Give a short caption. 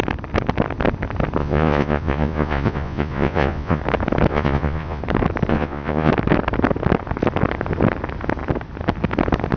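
Wind rushing and buffeting over the microphone of a camera riding on a road bike descending at speed, rising and falling in gusts.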